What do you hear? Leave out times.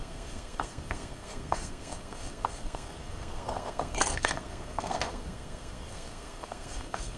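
A rag rubbing a small plastic part on a tabletop, scrubbing off old glue with turpentine. Irregular scratchy rubs and light clicks.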